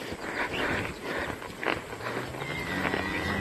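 A faint, low cow moo starting about two seconds in and lasting over a second, over the quiet of an open pasture.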